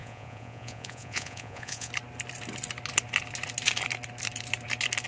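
Hands handling a disassembled smartphone: scattered small clicks, taps and crinkles, getting busier after about a second, over a low steady hum.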